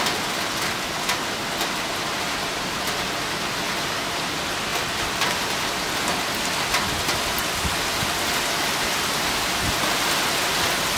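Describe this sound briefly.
Rain falling steadily: an even hiss with a few sharper ticks of single drops.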